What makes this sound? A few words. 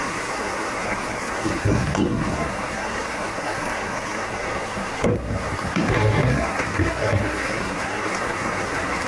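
running tap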